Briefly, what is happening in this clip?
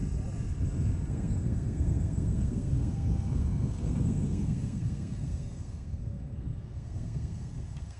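Wind rumbling on the microphone, with a faint steady whine from a radio-controlled model glider's motor as it climbs away.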